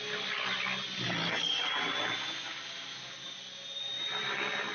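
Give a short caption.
Large RC helicopter flying overhead with a steady high whine. Its rotor blades whoosh in loud surges as it manoeuvres.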